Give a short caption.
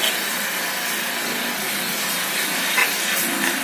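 Marinated chicken pieces frying in hot butter in a pan: a steady sizzle.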